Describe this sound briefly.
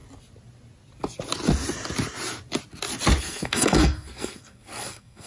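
Plastic VHS tape cases being handled: rustling and scraping as the cases are picked up and turned over, and a few sharp knocks of plastic being set down.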